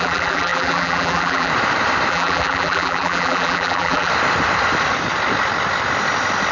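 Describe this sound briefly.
Scania R164's V8 diesel engine running with the hooklift's hydraulics working as the hook arm folds down to its stowed position, a steady whine over the engine sound.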